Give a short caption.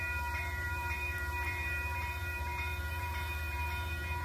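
A train standing with its locomotive running: a steady low engine drone with several high, unchanging whining tones over it, holding at one pitch throughout.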